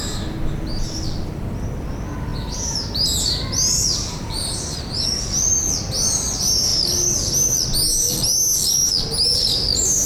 Khan al-Umdan, Acre - Khan al Umdan in Acre
Khan al Umdan in Acre